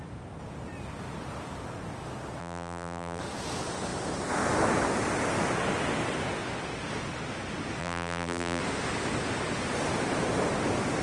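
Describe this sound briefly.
Ocean surf breaking on the beach.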